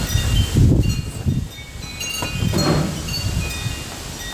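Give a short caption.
Wind chimes ringing irregularly at several pitches as strong gusts push them, over wind rumbling in gusts against the microphone.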